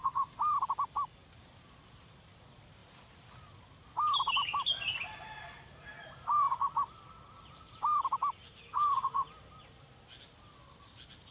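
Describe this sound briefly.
Zebra doves calling.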